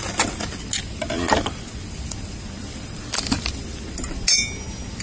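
Kitchen knife cutting a lemon into smaller pieces, with a few scattered knocks and taps. About four and a half seconds in there is a sharp clink that rings briefly, the loudest sound.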